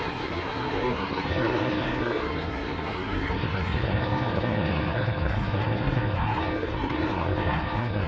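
Airbus A321neo's two CFM LEAP-1A turbofan engines at takeoff thrust during the takeoff roll: a steady jet roar with a deep rumble that grows louder about three and a half seconds in, and a faint steady hum held underneath.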